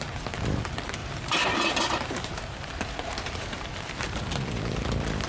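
Rain pattering on a tarp and wet leaves as scattered drops and ticks. A short, louder rustle comes about one and a half seconds in.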